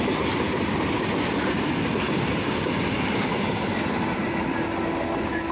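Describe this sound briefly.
Covered BCNA freight wagons rolling past, a dense rumble with wheels clattering over the rails.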